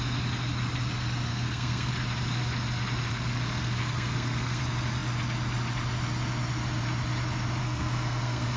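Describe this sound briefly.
An engine idling steadily with a constant low hum that does not rise or fall.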